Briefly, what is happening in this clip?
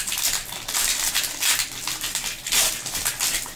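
A trading card pack's foil wrapper crinkling and tearing as it is handled and opened by hand.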